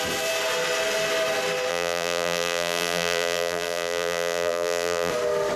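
Narrow-gauge steam locomotive's chime whistle blowing one long, steady chord of several notes.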